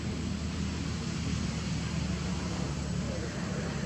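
Steady outdoor background noise: a low hum under an even hiss, with one short falling chirp right at the start.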